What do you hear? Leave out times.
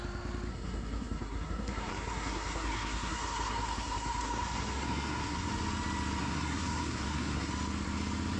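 Can-Am ATV's Rotax V-twin engine running, heard from the rider's seat.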